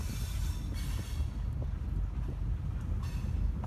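Housatonic Railroad freight train rolling slowly on the rails, a steady low rumble of wheels and cars. A high-pitched wheel squeal rides over it for the first second or so and comes back briefly near the end.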